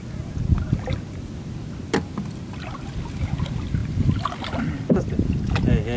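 Shallow river water sloshing and splashing around a wading fisherman and his gill net, over a low rumbling background, with a few short sharp splashes, one about one and a half seconds in and two near the end.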